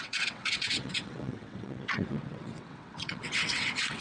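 Irregular short scraping and rubbing noises close to the microphone while riding a bicycle. The noises come in quick clusters during the first second and again near the end, over a low steady rumble.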